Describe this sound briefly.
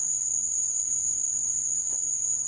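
Insects buzzing in a steady, unbroken, high-pitched drone.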